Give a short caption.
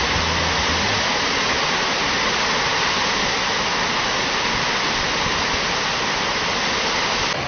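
Waterfall's steady rush of falling water, running at full winter flow and unfrozen.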